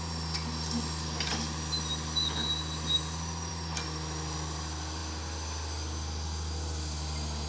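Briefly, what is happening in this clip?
Diesel engines of a Komatsu crawler excavator and a heavy dump truck running steadily.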